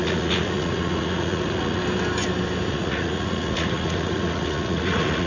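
A large moored ship's machinery running with a steady low hum that holds an even level throughout.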